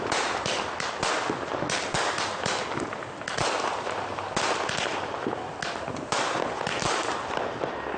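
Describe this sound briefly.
Aerial fireworks going off in quick succession.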